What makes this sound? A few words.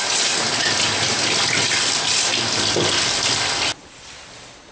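water tap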